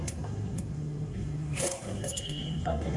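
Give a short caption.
Metal hand tools clinking and knocking several times against a steady low hum, with indistinct voices in the background.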